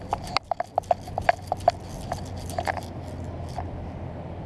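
Light irregular clicking and knocking from the gear of a camera strapped to a dog's back as the dog moves, a few clicks a second, thinning out about three seconds in, over a steady low rumble.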